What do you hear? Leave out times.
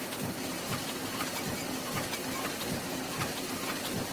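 Book press machine running: a steady, dense mechanical clatter of small irregular clicks over a continuous low hum.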